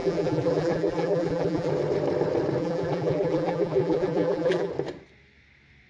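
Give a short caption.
Motor-driven meat grinder running steadily while grinding crunchy cookies, with crackling clicks from the cookie pieces breaking in the auger.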